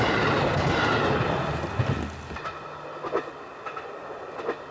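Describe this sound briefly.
KiHa 54 single-car diesel railcar passing through a station at speed.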